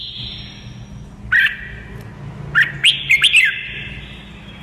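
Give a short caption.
Red-whiskered bulbul singing.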